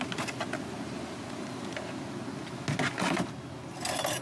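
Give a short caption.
Scattered clinks and taps of a spoon and food against a ceramic plate as a plate of ketoprak is assembled and mixed.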